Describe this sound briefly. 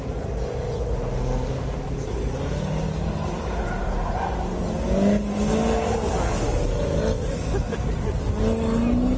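Car engines on a tight cone course, revving up and dropping back again and again as the car accelerates and slows between turns.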